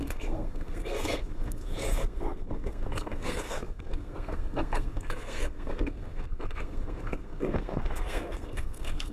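Close-miked biting and chewing of braised pork belly: soft, wet bites and smacking mouth sounds, many irregular clicks in a row.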